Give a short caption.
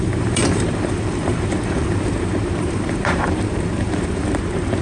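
A metal spatula clicks and scrapes against a nonstick frying pan about a dozen times, turning sausages.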